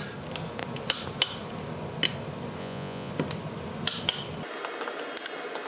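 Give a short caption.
Torque wrench and 17 mm socket tightening a tractor's front wheel lug nuts to 65.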